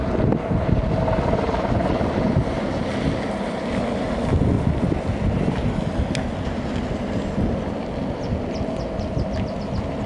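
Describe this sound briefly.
Firefighting helicopter hovering with a water bucket on a long line, its rotor and turbine making a steady drone with a constant whine, mixed with wind buffeting the microphone.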